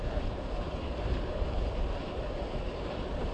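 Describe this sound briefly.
Wind rushing over the microphone of a GoPro action camera on a moving bicycle: a steady low rumble of buffeting with road and tyre noise under it.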